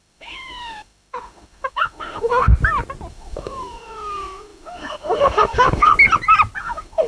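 A child's wordless high-pitched vocal noises: squeals and drawn-out falling cries, busier near the end. There is a sharp knock about two seconds in, and another as it ends.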